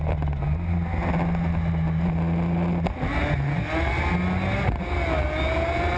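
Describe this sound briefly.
Suzuki RG500's two-stroke square-four engine heard from on board at racing speed, with wind noise over the microphone.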